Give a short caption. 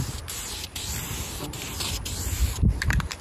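Aerosol spray can of primer hissing as a coat is sprayed.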